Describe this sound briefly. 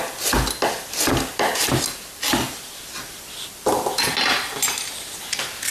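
A chef's knife chopping root vegetables on a wooden cutting board.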